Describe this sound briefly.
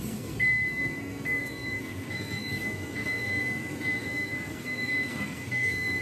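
Mitsubishi freight elevator's vertical bi-parting doors closing.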